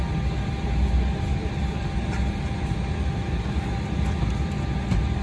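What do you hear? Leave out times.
Steady cabin noise inside an Embraer jet airliner on the ground.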